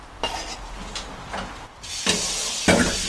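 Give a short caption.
Kitchen prep: a kitchen knife knocks on a plastic cutting board and utensils and a plastic colander are handled in scattered clicks and knocks.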